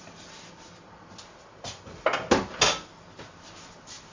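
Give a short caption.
Stainless steel baking dish being lifted off a wooden board and set aside: a faint scrape.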